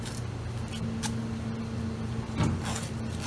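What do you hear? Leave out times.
Chef's knife scraping and cutting along an eel on a cutting board as it is filleted: many short scrapes and clicks over a steady kitchen hum.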